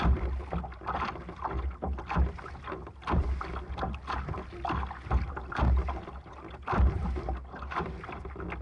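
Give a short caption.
Water splashing and rushing along the hull of a small sailing boat under way, with wind gusting on the microphone.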